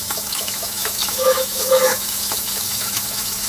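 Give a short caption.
Whole fish frying in hot oil in a wok, with a steady sizzling hiss.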